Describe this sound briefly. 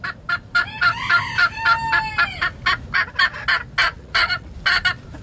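Flock of bantam chickens, Mille Fleur d'Uccle hens and roosters, clucking.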